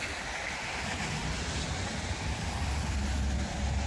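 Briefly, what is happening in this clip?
Traffic passing on a wet, slushy city avenue.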